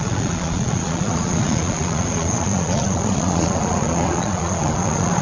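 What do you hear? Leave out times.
Steady outdoor background: a constant low rumble with a steady high-pitched drone over it, and no distinct calls or knocks.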